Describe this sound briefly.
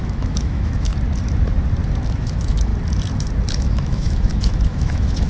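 Small plastic sour-candy wrappers being torn open and crinkled by hand, a scatter of sharp crackles, over a steady low rumble.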